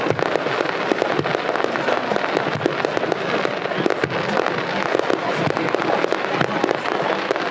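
Fireworks display going off in a rapid, irregular string of sharp bangs and crackles, many reports a second.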